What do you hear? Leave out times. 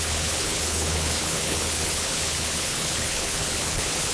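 Heavy wind rushing over an exterior, tail-mounted camera on a high-wing single-engine light plane during its takeoff roll and climb, with the engine and propeller's steady low hum underneath.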